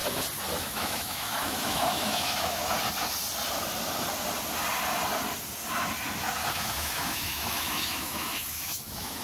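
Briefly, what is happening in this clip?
Pressure washer wand spraying a high-pressure jet of water onto a car's body to rinse off foam. The steady hiss of the spray shifts in tone as the jet moves across the panels, wheel and windscreen.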